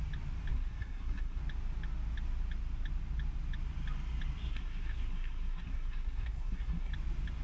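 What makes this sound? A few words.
car engine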